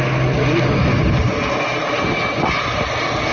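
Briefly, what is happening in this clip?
Fixed-wing firefighting aircraft flying overhead.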